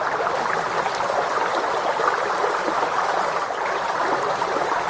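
Steady rushing sound of running water, like a stream, holding an even level throughout.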